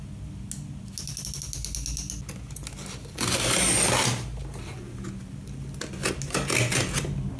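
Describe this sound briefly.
Hands unpacking a cardboard shipping box.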